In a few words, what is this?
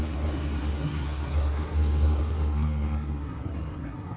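rumble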